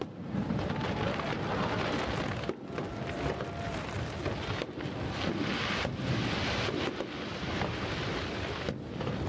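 Fireworks display with aerial shells bursting: several sharp booms a second or two apart over a continuous crackling din.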